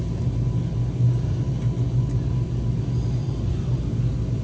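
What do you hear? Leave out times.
Steady low mechanical hum, like a motor running, unchanged throughout, with a few faint ticks over it.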